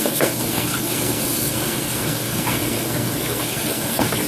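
Kitchen tap running steadily into a sink, with two light clinks, one about half a second in and one near the end.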